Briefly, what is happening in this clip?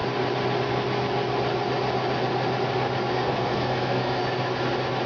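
Motor-driven plastic cutting machine running, a white plastic strip fed through it and chopped into flakes blown out of its chute. Its motor gives a steady hum and whir over a dense rushing noise that does not change.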